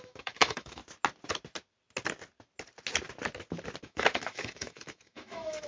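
A paper booklet and toy packaging being handled and unfolded: a quick, irregular run of crinkles, rustles and small clicks, with a couple of brief pauses.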